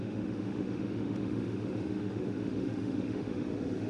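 Boat engine running steadily at speed, a low even drone with a fast pulse, over the rush of water and wind.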